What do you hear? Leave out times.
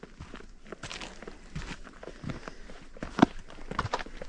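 A hiker's footsteps on a dirt, gravel and rock forest trail, walking downhill.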